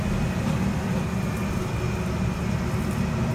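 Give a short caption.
Army truck's engine running steadily as it drives along an off-road track, heard from inside the cab: a low, even drone.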